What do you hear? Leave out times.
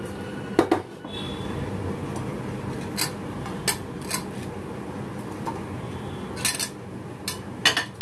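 Kitchen handling sounds: a metal spoon clinking and scraping against a glass jar and a plate of toast, with scattered light knocks as the jar is handled.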